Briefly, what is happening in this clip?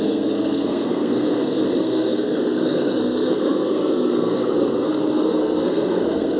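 Traxxas TRX-4 Defender RC crawler's electric motor and gear drivetrain whining under throttle as it crawls over roots and a plank. The pitch rises and falls as the throttle changes.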